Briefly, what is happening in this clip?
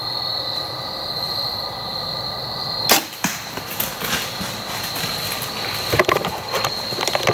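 Steady droning of insects in the woods.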